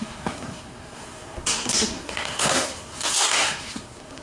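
Masking tape being pulled off the roll and torn off, in three short rips about a second apart.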